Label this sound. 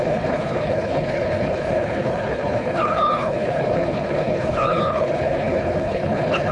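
gull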